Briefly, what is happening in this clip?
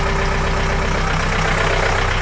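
John Deere 4520 compact tractor's diesel engine running steadily.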